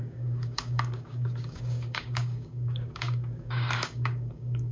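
Plastic push-buttons on an Etón Zoneguard weather alert radio clicking as they are pressed one at a time, with a short cluster of presses near the end. Under the clicks runs a low hum that pulses about twice a second.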